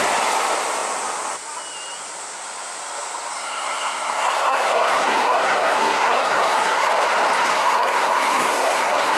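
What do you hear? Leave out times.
Keikyu electric commuter trains running past on a curved stretch of track, their noise swelling loud as each goes by. A quieter middle stretch has the clickety-clack of wheels over rail joints as a train approaches, and it swells again to a loud pass late on.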